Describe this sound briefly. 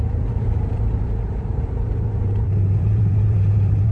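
GMC SUV's engine and exhaust giving a steady, loud, low drone while driving.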